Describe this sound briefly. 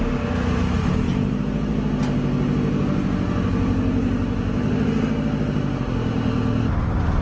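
Split-window VW bus with a swapped-in turbocharged Subaru WRX flat-four engine.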